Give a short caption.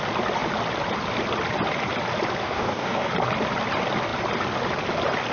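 Small stream of water trickling and splashing steadily.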